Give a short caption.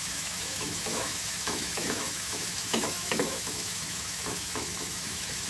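Chopped onions and tomatoes sizzling in hot oil in a non-stick wok, frying down until the tomatoes soften.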